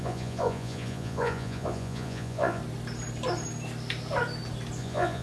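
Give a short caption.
A litter of black German Shepherd puppies eating from shared bowls.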